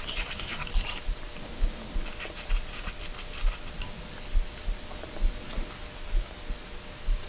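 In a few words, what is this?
paper strip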